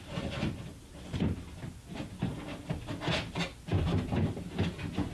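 Irregular knocks, clicks and rustles of a soft-close door latch unit and its wiring being handled and shifted inside a car door's metal inner frame, with a sharper knock about a second in and a busier run of knocks and clicks in the last two seconds.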